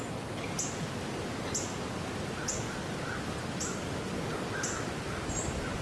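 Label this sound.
bird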